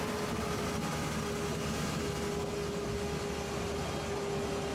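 Steady hum of vehicles at slow speed: a tram rolling around a curve and a street-sweeper truck running nearby, with a held whine throughout.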